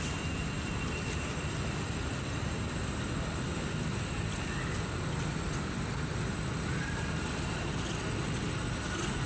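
Steady low rumbling background noise with a faint, thin, high steady tone over it; no clear splashing or monkey calls stand out.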